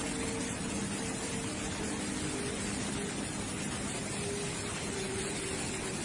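Steady roar of a fast, muddy flood river in full spate, a dense unbroken rush of water.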